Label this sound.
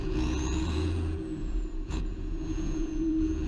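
tractor engine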